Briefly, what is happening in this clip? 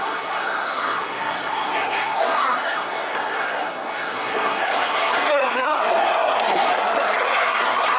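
Football stadium crowd.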